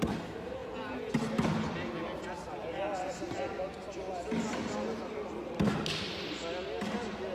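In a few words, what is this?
cornhole bags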